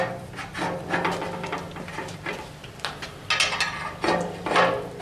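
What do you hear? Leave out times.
Steel parts of a 1940 Hercus lathe's saddle and apron being handled and fitted by hand: irregular clicks, taps and short scrapes of metal on metal, with a nut being run onto a threaded shaft end.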